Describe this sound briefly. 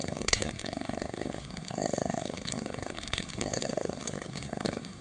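A cat purring.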